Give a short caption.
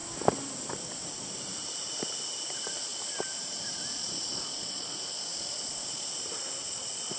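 A steady, high-pitched chorus of insects.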